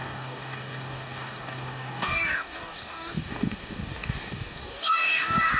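A cat meowing twice: a short call falling in pitch about two seconds in, and a longer one near the end that falls away. A low steady hum stops just before the first meow, and faint thumps come between the calls.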